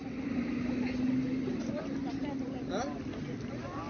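City street noise: a vehicle engine hums steadily, its pitch dropping to a lower note about halfway through, with faint voices of passers-by.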